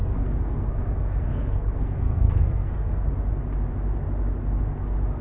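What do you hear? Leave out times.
Lorry's diesel engine and road noise heard inside the cab while driving, a steady low drone.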